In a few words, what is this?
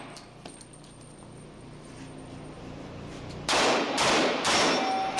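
pistol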